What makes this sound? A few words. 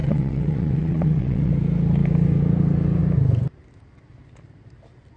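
engine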